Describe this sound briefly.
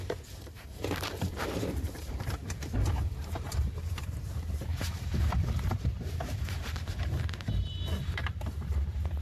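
Scattered clicks and knocks of hands working among the plastic dashboard trim and wiring harness under a car's dash.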